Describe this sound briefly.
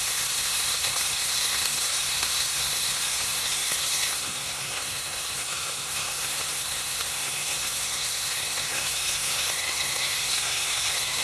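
Chopped onion and bell peppers sizzling as they fry in a pot, with the occasional scrape and tap of a wooden spatula stirring them.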